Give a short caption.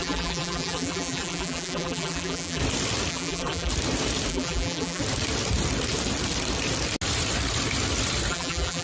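Heavy rain pouring down steadily, with rainwater gushing out of metal roof downspouts and splashing onto concrete.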